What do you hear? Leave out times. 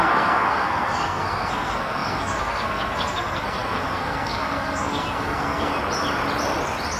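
Road traffic on a busy riverside road: a steady rush of passing cars that swells and fades.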